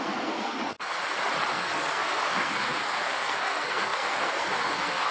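Steady rush of flowing stream water. It cuts out for an instant about half a second in, then carries on unchanged.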